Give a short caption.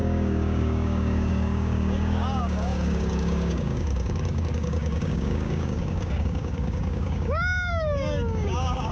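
Polaris RZR side-by-side UTV engine heard from inside the cab.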